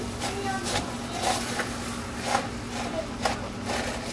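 Spoon stirring Rice Krispies into a sticky mixture in a plastic Tupperware bowl: irregular scrapes and soft crunchy clicks.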